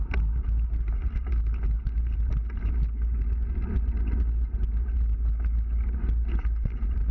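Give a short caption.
Mountain bike riding fast down a dirt forest trail: heavy wind rumble on the camera microphone with the rattle and knocks of the bike over the ground.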